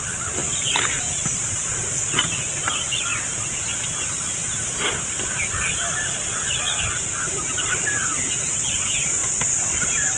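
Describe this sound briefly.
Open-air rural ambience: faint bird chirps here and there over a steady high hiss.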